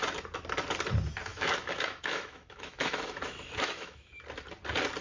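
Makeup brushes and other small hard items clattering and clicking as they are rummaged through, a fast irregular run of light knocks.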